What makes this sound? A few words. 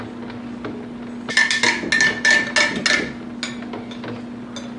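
spoon and jar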